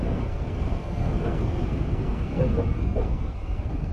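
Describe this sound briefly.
KTM adventure motorcycle engine running at low speed as the bike rolls along and pulls up.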